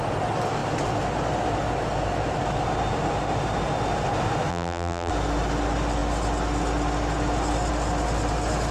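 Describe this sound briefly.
Steady drone of an 18-wheeler semi truck cruising at highway speed, heard inside the cab: low engine rumble with a steady hum over road noise.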